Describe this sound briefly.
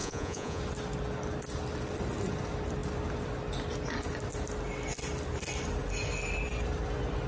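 African grey parrots cracking sunflower seed shells with their beaks: an irregular run of small sharp clicks and cracks.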